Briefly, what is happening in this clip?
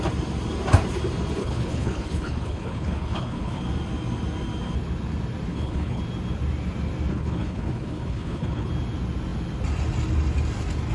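Steady low machine hum of a restaurant kitchen.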